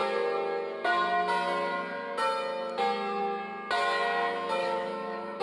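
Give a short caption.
Five church bells tuned in a slightly sharp F, cast by Angelo Ottolina in 1957 and swung on wheels.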